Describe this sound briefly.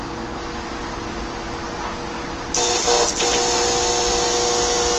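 Steady electrical hum with several steady tones over a hiss, from a homemade high-voltage coil rig running a light bulb.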